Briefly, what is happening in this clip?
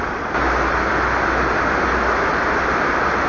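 Steady rush of river water running over shallow rapids.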